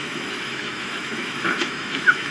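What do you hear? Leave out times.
Juvenile osprey calling: two harsh, screechy calls in quick succession.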